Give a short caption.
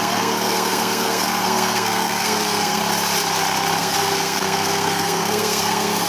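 Pressure-washer spray hissing.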